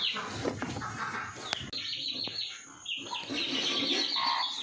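Birds chirping continuously and busily, with chicken-like calls among them, and a single sharp click about one and a half seconds in.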